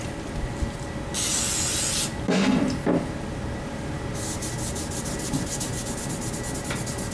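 A brief hiss of CSM aerosol degreaser sprayed onto a gauze pad, then two short knocks, the first the loudest, followed by the pad rubbed quickly back and forth over a steel bar to degrease its surface.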